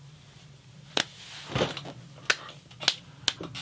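A few sharp knocks and clicks at uneven intervals, with one duller, longer bump in between, over a low steady hum: the noises of someone moving into place in a seat.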